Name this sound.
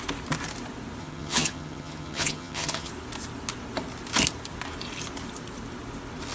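slime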